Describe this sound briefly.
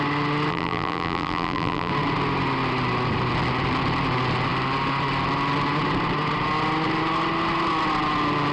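Rotax Max 125cc two-stroke kart engine running at racing revs, heard from on board.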